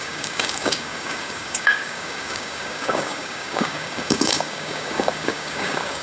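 Firewood being split and stacked: scattered wooden knocks and clacks, with a single sharp strike about two seconds in and a quick cluster of knocks past the middle as split logs knock together.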